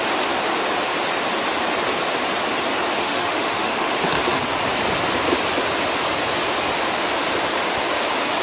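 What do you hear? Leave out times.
Water rushing steadily and unbroken through the open spillway gates of the Afobaka Dam, which are releasing excess water from an over-full reservoir.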